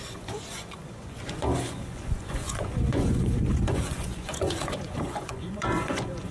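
Thick, creamy marinade being mixed in a steel plate: irregular wet stirring and squishing, with small clicks against the metal.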